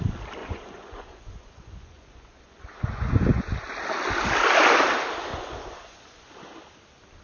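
A small wave washing up the sand: the rush swells about three seconds in, peaks around the five-second mark and fades away. Low rumbles of wind on the microphone come and go.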